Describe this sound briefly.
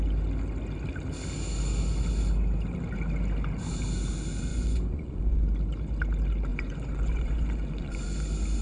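Underwater sound of a scuba diver breathing through a regulator.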